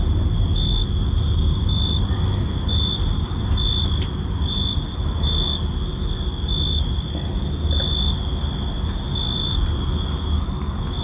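A cricket chirping, one short high chirp about every second, over a low rumble. A single sharp click near the end.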